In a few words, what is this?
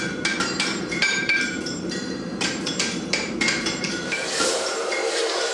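hammer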